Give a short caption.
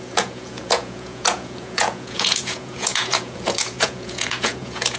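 Glittery clear slime being squeezed and poked by hand, giving sharp clicks and pops from air trapped in it.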